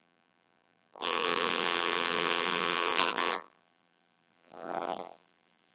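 Fronius CMT push-pull torch's wire drive running steadily for about two and a half seconds as the wire searches for the plate's edge, then cutting off suddenly. A shorter, softer whir follows about a second later.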